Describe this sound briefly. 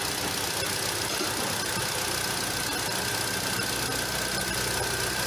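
Renault H4M 1.6-litre four-cylinder engine idling steadily on freshly changed oil, started to check the oil change.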